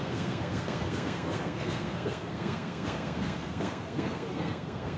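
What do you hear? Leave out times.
Freight train of covered hopper cars rolling past close by: a loud, steady rumble of steel wheels on rail, with scattered wheel clicks over the rail joints.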